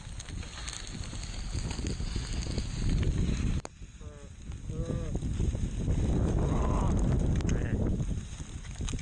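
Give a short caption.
Wind buffeting the camera microphone on an open chairlift, an uneven low rumble.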